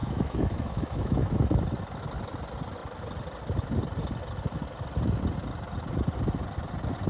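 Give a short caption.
Scania R440 tractor unit's six-cylinder diesel engine idling, with uneven low buffeting throughout.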